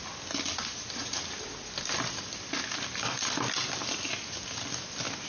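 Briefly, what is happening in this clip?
Hands crushing and breaking apart balls of reformed gym chalk in a bowl of loose chalk powder: irregular soft crunches and crackles of crumbling chalk.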